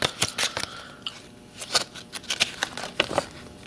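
Paper instruction leaflets being handled and unfolded by hand: a scatter of short paper crinkles and rustles.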